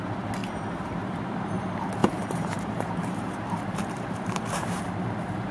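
Scattered light clicks and rustles of plastic pens being pushed into the elastic loops of a nylon pencil bag, the sharpest click about two seconds in, over a steady low background hum.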